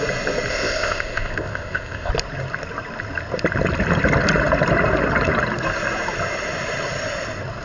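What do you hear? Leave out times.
A scuba diver breathing through a regulator underwater.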